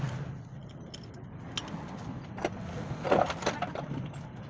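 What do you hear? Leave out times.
Metal parts of an alternator and a spanner clinking and knocking against each other and the bench as the unit is handled and taken apart.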